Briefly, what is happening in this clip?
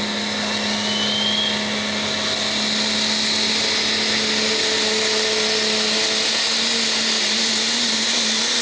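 Turbocharged pro stock diesel pulling truck (a Dodge Ram) at full throttle, hauling a weight-transfer sled.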